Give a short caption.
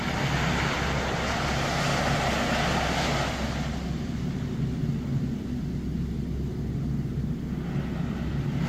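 Ambient doom metal intro.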